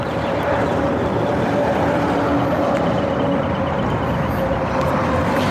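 Steady outdoor hum of a running vehicle, with a faint droning tone.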